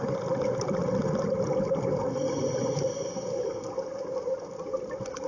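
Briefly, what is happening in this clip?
Underwater ambience heard by a submerged camera.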